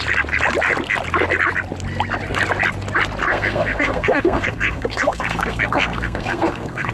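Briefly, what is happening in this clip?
A flock of mallard ducks quacking close by.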